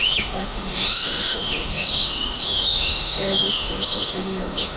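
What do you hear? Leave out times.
A dense chorus of many songbirds chirping and trilling, swelling louder several times, with faint short low notes recurring underneath.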